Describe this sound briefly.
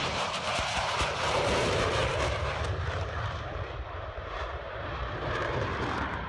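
Military jet engine noise as a jet makes a low pass.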